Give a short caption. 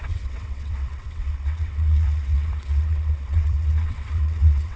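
Wind buffeting and water rushing on a pole-mounted action camera as a kitesurf board skims over chop, a gusty low rumble with several sharp knocks and splashes as spray and water hit the camera.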